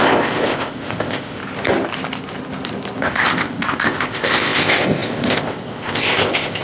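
Paper or packaging rustling and crinkling as it is handled at a table, with scattered small clicks and one sharp knock about one and a half seconds in.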